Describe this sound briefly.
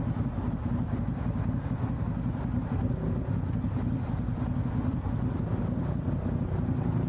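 Motorcycle engine running steadily at a low, even pitch, heard from the rider's position.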